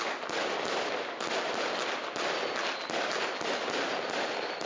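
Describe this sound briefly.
Geisha 'Color Explosions' firework compound cake firing a rapid string of shots and crackling star bursts.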